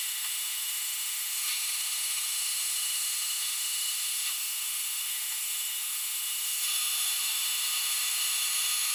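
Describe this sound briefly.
Vertical milling machine with an end mill cutting a groove in an aluminium fixture plate, a steady high-pitched cutting sound.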